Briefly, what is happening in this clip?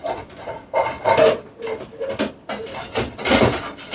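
Kitchen work at the counter: quick runs of scraping and rubbing strokes, mixed with light knocks and clatter of utensils and dishes.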